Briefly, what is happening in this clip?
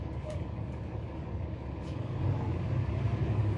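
Cummins ISL9 inline-six diesel of a NABI 40-SFW transit bus heard from on board, running steadily at low revs.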